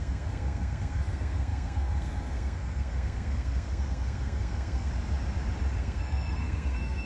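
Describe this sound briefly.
Amtrak GE Genesis P42DC locomotive's diesel engine running steadily with the train standing still, a loud, constant low rumble.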